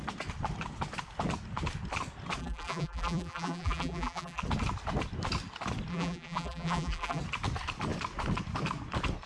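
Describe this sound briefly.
Hooves of two ridden horses, the nearer a KWPN warmblood gelding, clip-clopping on a gravel path in a steady, even rhythm of footfalls.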